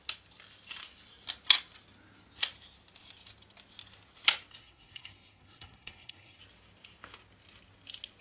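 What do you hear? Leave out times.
Irregular clicks, taps and light scraping of hard plastic model-kit parts for an Opel Manta A GT/E being handled and pressed together by hand, over a faint steady low hum.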